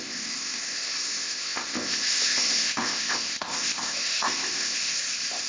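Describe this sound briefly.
Chopped onion, garlic and green pepper sizzling in a hot metal frying pan, stirred with a metal spoon that scrapes and knocks against the pan.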